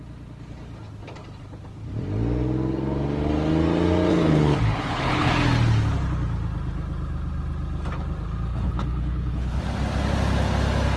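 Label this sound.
van engine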